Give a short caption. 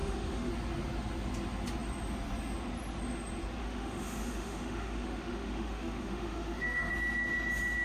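Docklands Light Railway train running, heard from the front of the car: steady rumble of wheels on rail.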